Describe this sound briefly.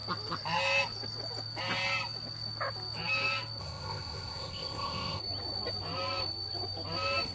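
Domestic poultry calling.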